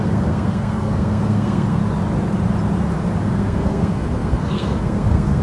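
Steady low rumble of a distant engine, with a brief faint bird chirp about four and a half seconds in.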